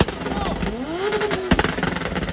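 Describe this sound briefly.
Drift car engine revving hard up and down over and over as the car slides, with sharp cracks scattered through it and tyre noise under the engine.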